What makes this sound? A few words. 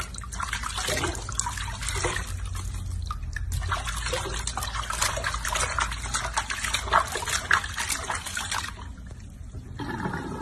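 water splashing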